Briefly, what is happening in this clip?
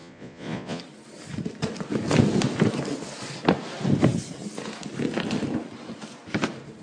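A cardboard carton being handled and opened by hand.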